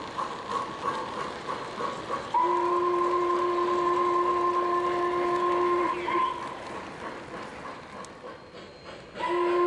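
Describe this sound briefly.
O-gauge model train cars clicking along three-rail track.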